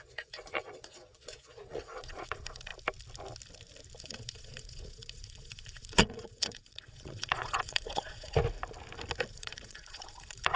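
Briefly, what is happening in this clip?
Muffled water noise of an underwater camera, a low rumble with scattered sharp clicks.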